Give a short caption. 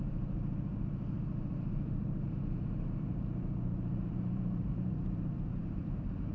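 TVR Griffith's Rover V8 engine running steadily, heard from inside the car.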